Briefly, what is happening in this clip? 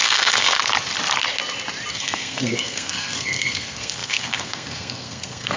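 Plastic film on a supermarket tray of marinated pork steaks being torn open with a grill fork.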